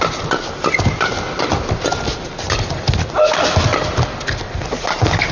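Men's doubles badminton rally: rackets strike the shuttlecock in a quick run of sharp hits. Shoes squeak briefly and feet thud on the court between the strokes.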